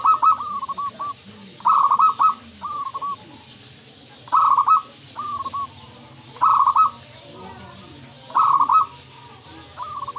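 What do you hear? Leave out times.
Zebra dove (perkutut) cooing again and again.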